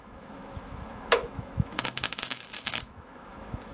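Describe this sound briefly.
MIG welder crackling in short bursts as patches are stitch-welded into a steel truck tailgate.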